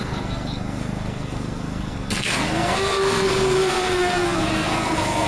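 Aquacraft SuperVee 27 electric RC boat's UL-1 brushless motor spinning up suddenly about two and a half seconds in as the boat launches, then holding a steady high-pitched whine with the hiss of spray as it runs away at speed.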